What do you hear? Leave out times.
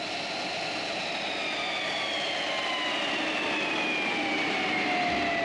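F-35A Lightning II's single Pratt & Whitney F135 jet engine running as the jet lands and rolls out.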